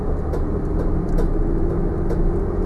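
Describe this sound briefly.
Cabin noise of a Land Rover Discovery 4 crawling along a rutted track in low range.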